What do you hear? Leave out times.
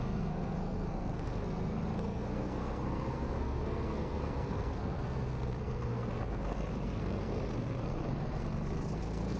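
Sodi RT8 go-kart's petrol engine running hard, its pitch rising and falling again and again as it accelerates and backs off, heard close up from a camera mounted on the kart itself.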